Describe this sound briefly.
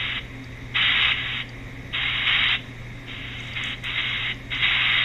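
Chopped pink noise from a paranormal ITC app played through a phone or tablet speaker.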